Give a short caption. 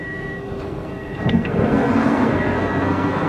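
Powered sliding toilet door on an Alstom Coradia Nordic (X62) train.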